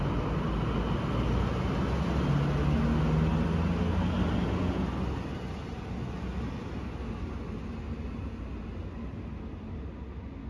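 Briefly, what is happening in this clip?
HŽ Cargo diesel locomotive passing close by with its engine running.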